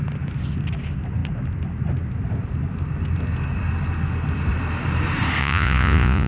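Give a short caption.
Inside a moving bus: steady low engine and road rumble.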